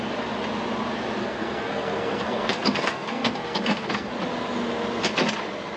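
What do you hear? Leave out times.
Cat 304 mini excavator's diesel engine running steadily under hydraulic load, with repeated clanks and scrapes as the bucket digs and moves dirt.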